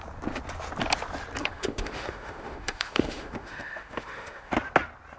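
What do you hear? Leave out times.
Boxing-glove punches in a sparring round: an irregular run of short, dull slaps as padded gloves land on gloves and body, with faint voices in the background.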